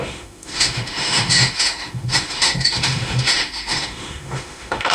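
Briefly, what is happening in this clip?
Loose plastic keycaps rattling and clattering as a hand rummages through them in a bowl.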